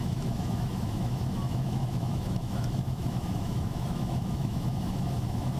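Steady cabin noise inside a Boeing 777-300ER in descent: the constant rush of airflow over the fuselage and the drone of its GE90 turbofan engines, with a strong low hum underneath.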